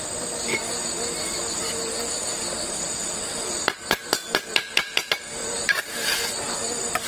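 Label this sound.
insects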